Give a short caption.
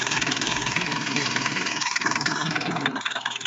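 Electric drum wood chipper running and chipping branches: a loud, dense mechanical noise.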